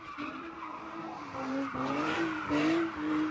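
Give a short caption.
Nissan 350Z's V6 held at high revs while it spins donuts, its tires squealing and smoking on the asphalt. The engine note and tire noise swell in four loud surges, each time the car comes round.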